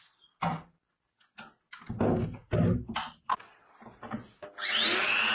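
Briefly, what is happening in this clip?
Clunks and clinks of a metal bracket and bolt being handled against an old car alternator.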